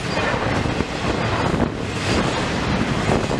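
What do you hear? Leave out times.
Intermodal freight train's container-laden cars rolling past at speed, wheels clattering on the rails, with wind buffeting the microphone.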